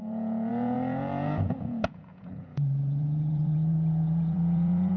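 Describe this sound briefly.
Nissan 370Z's VQ37 V6 through a loud aftermarket exhaust, revving hard in several full-throttle pulls that rise steeply in pitch. Between the pulls, when the throttle is lifted, comes a rapid string of sharp exhaust pops and crackles.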